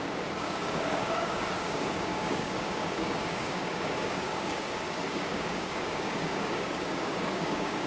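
Cabin noise of a Kintetsu 1230 series electric train running steadily: an even rumble of wheels on rail with a faint steady whine, heard from inside the car.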